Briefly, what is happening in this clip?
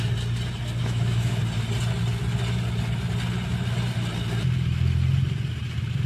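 Diesel engines of a dump truck and a small crawler bulldozer running under load, a steady low engine drone. It swells a little.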